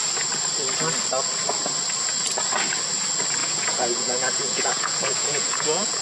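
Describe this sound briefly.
Steady, high-pitched insect drone of crickets or cicadas, with scattered short clicks and rustles throughout.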